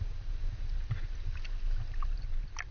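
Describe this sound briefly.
Sea water sloshing and lapping around a camera held at the surface.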